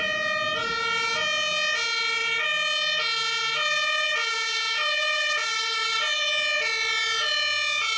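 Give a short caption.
German fire engine's two-tone siren sounding its alternating high-low pattern as the truck approaches and passes.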